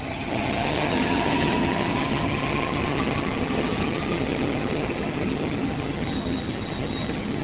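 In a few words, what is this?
subway train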